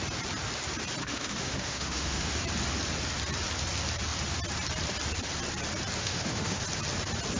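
Heavy rain mixed with small hail pouring down onto wet pavement, a steady, dense hiss.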